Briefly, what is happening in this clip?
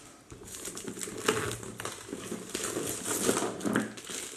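Plastic shrink-wrap crinkling in irregular crackles as it is pulled off a cardboard box.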